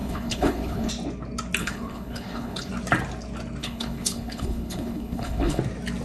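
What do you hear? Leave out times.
Eating sounds: scattered soft clicks, smacks and small taps of people eating fried chicken.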